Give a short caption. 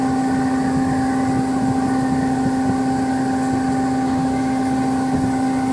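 A Sany crane's air-conditioning system running with its compressor working during a refrigerant recharge, over the crane's running engine. A steady mechanical hum.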